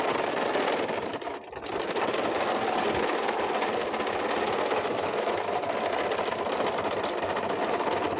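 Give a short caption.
Plastic toy dump trucks rolling over rough concrete: a steady, loud rattling rumble of wheels and bodies.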